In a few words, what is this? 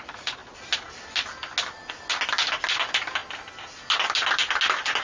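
spray can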